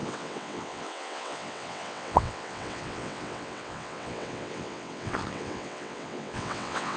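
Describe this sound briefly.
Sea waves washing on the shore, with wind buffeting the microphone.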